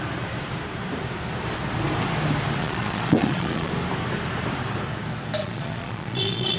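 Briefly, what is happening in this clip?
Steady background noise.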